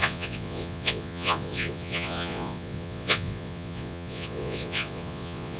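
Scattered clicks and short scrapes as freshly ground masala paste is scooped by hand off a stone grinder into a steel bowl, over a faint steady hum.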